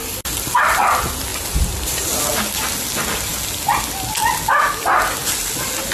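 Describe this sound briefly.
Sausages and a burger sizzling over hot coals on a charcoal barbecue grill, a steady hiss.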